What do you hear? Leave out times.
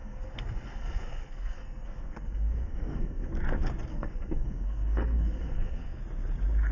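2015 Jeep Wrangler Unlimited Rubicon running at low revs as it crawls over a rocky dirt trail, heard from inside the cabin: a steady low rumble with scattered knocks and rattles as it jolts over the bumps.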